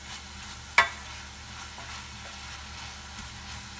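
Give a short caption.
Wooden spoon stirring minced beef and chopped onion frying in a stainless steel pot, over a steady low sizzle.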